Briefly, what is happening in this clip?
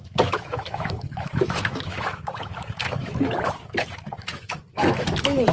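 Sea water slapping irregularly against the hull of a small outrigger fishing boat on choppy water.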